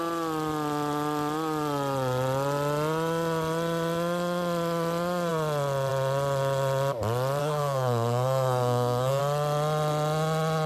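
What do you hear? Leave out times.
Ported Husqvarna 268 XP two-stroke chainsaw cutting through a large log at full throttle, its engine pitch sagging as the chain loads up in the cut and climbing back again, over and over.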